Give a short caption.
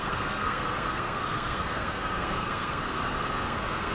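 Steady road and tyre noise of a car driving at motorway speed, heard from inside the cabin, with a steady whine running through it.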